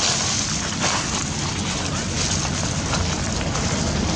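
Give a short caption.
Wind buffeting the microphone.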